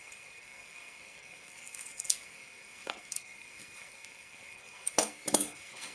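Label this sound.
tool handling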